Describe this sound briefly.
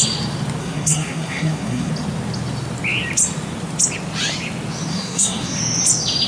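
Birdsong.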